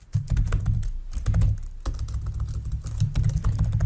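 Computer keyboard typing: a quick, irregular run of keystrokes starting about a third of a second in, each with a soft thump beneath the click.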